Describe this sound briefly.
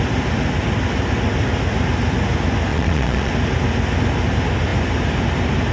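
Steady, loud rumbling drone aboard a cargo supply vessel underway, its engines and machinery running, with a rushing noise over it.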